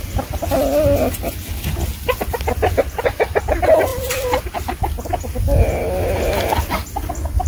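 Chickens clucking and calling: a quick run of clucks about one and a half seconds in, and several drawn-out calls, the longest near the end.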